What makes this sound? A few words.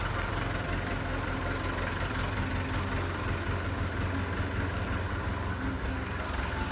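backhoe loader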